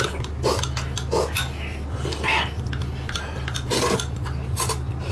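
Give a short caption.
Cutlery and dishes clinking and scraping at the table during a meal: many short, scattered clicks, over a low steady hum.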